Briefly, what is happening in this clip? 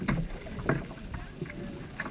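Racing canoe being pushed off a concrete wall with paddles: a handful of sharp knocks from paddle and hull.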